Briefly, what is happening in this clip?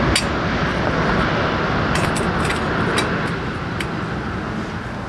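Small wooden sticks dropped into a stainless steel wood gas stove, knocking and clinking several times.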